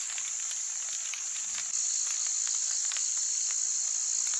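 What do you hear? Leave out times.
A chorus of insects: a steady high-pitched chirring that holds throughout.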